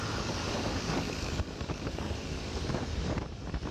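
Wind noise on the microphone over a steady, low vehicle rumble, as heard while riding in traffic.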